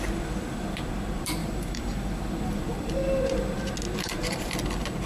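Light clicks and taps of a Xiaomi Mi 9 SE replacement display module and the phone's frame being handled and fitted together, with a cluster of sharper clicks about four seconds in.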